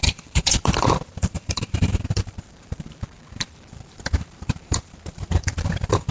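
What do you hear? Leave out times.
Scattered light ticks and rustles from handling while picking nightcrawlers off wet ground.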